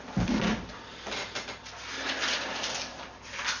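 Paper Bible pages being turned by hand, a series of short rustles and flicks. About half a second in there is a thump as the heavy book is set down on the desk.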